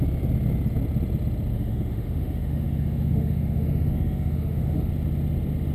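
Cruiser motorcycle engine running steadily while the bike is ridden.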